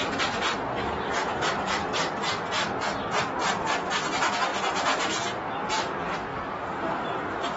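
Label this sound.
sandpaper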